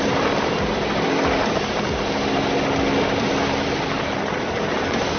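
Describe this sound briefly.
Helicopter flying low, heard from on board: rotor and engine running steadily with a constant drone.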